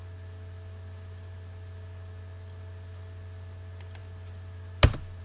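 Steady low electrical hum with faint steady whine tones above it. A few faint clicks come near 4 s, then a sharp, loud double click of computer keys about five seconds in.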